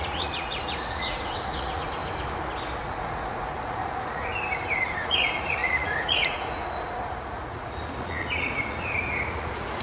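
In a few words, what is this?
songbird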